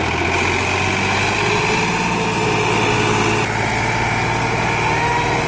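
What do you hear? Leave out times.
Massey Ferguson 260 Turbo diesel tractor engine running hard under heavy load, pulling a loaded sugarcane trolley, with a high whine over the engine note.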